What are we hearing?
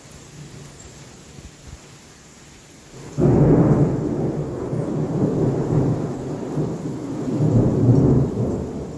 Soundscapes > Nature
STORM-Samsung Galaxy Smartphone, CU Thunderstorm, Rain, Distant Birds and Fire Truck Nicholas Judy TDC
Thunderstorm and rain; birds chirping and fire truck sirens heard in the distance.
birds, boom, chirp, crackle, crash, distance, field-recording, fire-truck, nature, Phone-recording, rain, rumble, siren, strike, thunder, thunderstorm